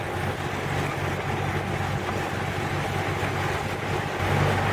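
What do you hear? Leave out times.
Engine of a small narrow-gauge diesel locomotive running steadily as the train travels along the track, heard from on board with a constant low hum.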